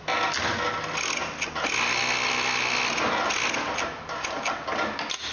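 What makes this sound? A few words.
sewing machine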